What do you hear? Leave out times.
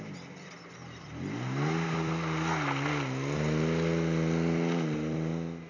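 Engines of off-road rally 4x4s revving hard as several pass one after another, pitch rising under acceleration and dropping as they ease off. The sound cuts off suddenly between cars.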